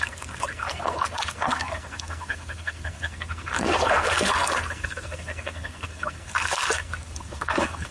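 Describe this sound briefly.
A dog wading through shallow pond water, splashing and sloshing in irregular bursts.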